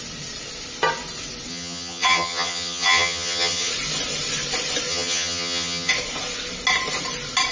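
Chopped vegetables sizzling as they fry in a black pressure-cooker pot and are stirred with a steel spoon, with about six sharp clinks of the spoon against the pot.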